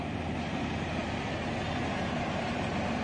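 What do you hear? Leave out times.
Diesel farm-machine engine running steadily with a low, even drone.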